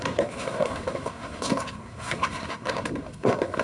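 Hands handling a plastic cutting mat with a paper cutout stuck to it: light rubbing and crinkling, with one sharp knock about three and a half seconds in.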